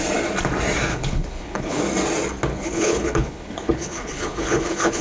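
Chalk writing on a blackboard: uneven scratchy scraping strokes broken by small sharp taps as the chalk meets the board.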